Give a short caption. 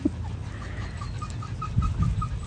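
French bulldog puppies giving short, small whimpers, with scattered light clicks and scuffs.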